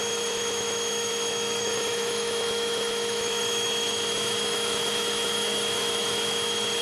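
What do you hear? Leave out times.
Dirt Devil bagless vacuum cleaner's motor running steadily and loudly with a constant whine.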